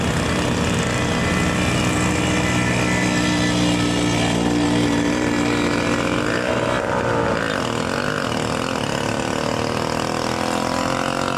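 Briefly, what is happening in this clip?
Vintage two-stroke Vespa scooter engines pulling up a steep hill under load.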